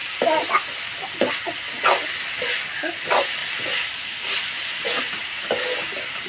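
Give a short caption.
Metal spatula scraping and stirring a neem-flower and onion stir-fry in a kadhai, in short irregular strokes over a steady sizzle of frying.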